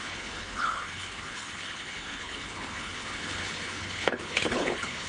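A steady background hum with one sharp clink about four seconds in, a small steel bowl knocking against the clay pot of vada batter, followed by a brief rustle of fingers working chopped ginger into the batter.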